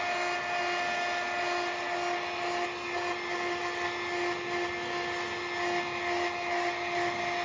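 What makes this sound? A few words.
heat gun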